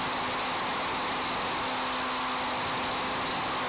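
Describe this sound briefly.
RC model airplane's motor and propeller running steadily in flight, heard from a camera on the plane: a steady drone with a rush of wind noise.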